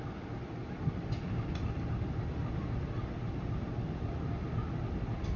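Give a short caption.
Diesel-electric locomotive moving slowly, its engine a steady low rumble, with a few faint clicks.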